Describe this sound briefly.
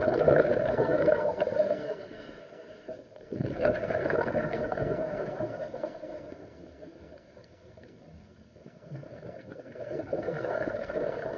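Scuba diver breathing underwater through a regulator.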